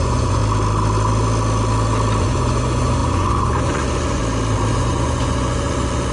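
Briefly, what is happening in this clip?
Diesel engines of a JCB 3DX backhoe loader and a Sonalika 740 DI tractor idling steadily close by.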